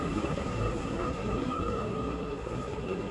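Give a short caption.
Tokyu 5050-series electric train pulling out of a station.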